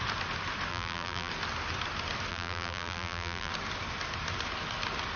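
HO-scale model train of tank wagons rolling on sectional track: a steady rush of metal wheels on the rails, with light clicks over the rail joints that come more often in the second half.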